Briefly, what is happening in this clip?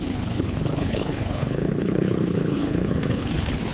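Mini bike's small single-cylinder engine running hard under the rider, its pitch rising and falling again and again as the throttle opens and closes.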